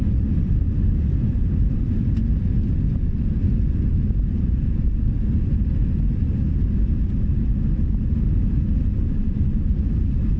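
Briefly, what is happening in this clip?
Steady, loud low-pitched noise of an Airbus A319's jet engines and airflow heard from inside the passenger cabin, with no change in pitch.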